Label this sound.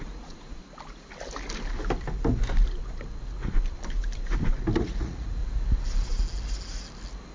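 water splashing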